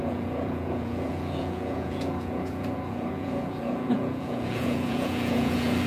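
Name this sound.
machine hum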